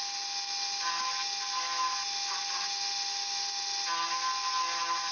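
Metal lathe switched on and running while turning down an ordinary steel bar. It starts suddenly, then holds a steady whine under a loud high hiss, with a higher ringing tone coming in twice.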